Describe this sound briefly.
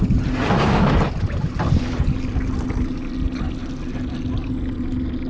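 Outboard motor idling with a steady hum, with water sloshing against the boat's hull and wind on the microphone.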